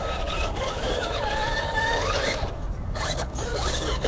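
Traxxas TRX-4 RC crawler's electric motor and geared drivetrain whining as it climbs rocks. The pitch rises and falls several times with the throttle, climbing sharply about two and a half and three seconds in.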